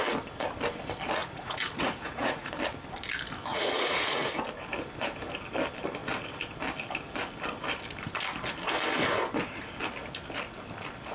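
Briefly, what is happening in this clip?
Close-miked eating of naengmyeon (Korean cold noodles).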